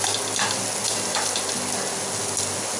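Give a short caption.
Spiced mashed potato frying in a hot pan, a steady sizzle, while a spatula stirs it, with frequent irregular scrapes and taps against the pan.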